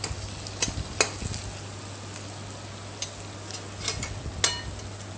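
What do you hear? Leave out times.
Sliced onions frying in oil in a kadhai, stirred with a flat metal spatula: a steady sizzle broken by sharp scrapes and knocks of the spatula against the pan, about half a dozen times. The onions are being fried down until soft and brown.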